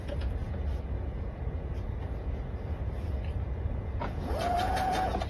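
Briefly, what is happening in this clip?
Electric sewing machine stitching a seam through layered quilting cotton, with a steady low hum.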